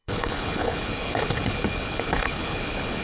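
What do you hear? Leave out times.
Underwater recording.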